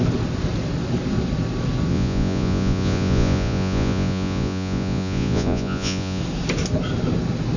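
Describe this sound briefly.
Tram running.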